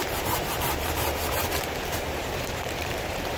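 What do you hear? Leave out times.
A wooden stick being cut by hand with a small blade.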